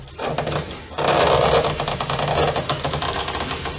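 Fingers rubbing and pressing along a binding strip and masking tape on a guitar neck, an uneven scratchy rustle with small clicks that grows louder about a second in.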